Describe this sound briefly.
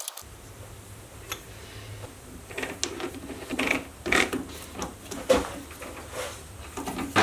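Mini metal lathe running while a centre drill in the tailstock chuck drills into the spinning workpiece.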